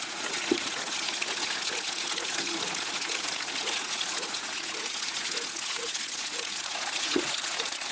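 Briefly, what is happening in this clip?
Water from a standpipe tap pouring steadily onto a concrete slab and splashing over leafy greens as they are rinsed by hand.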